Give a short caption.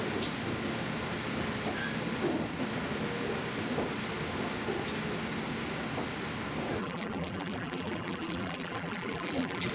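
JR Kyushu 415 series 500-subseries electric multiple unit running along the line, heard aboard as a steady rumble. A few sharp knocks come at uneven intervals as the wheels pass over rail joints.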